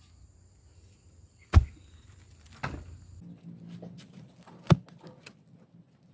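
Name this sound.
wood chopping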